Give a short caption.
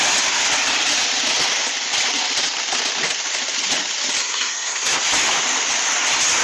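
Loud, continuous crackling hiss with little low rumble.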